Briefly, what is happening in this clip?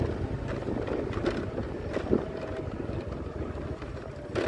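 Outdoor street noise: a steady low rumble, like motor traffic, with scattered short clicks and knocks.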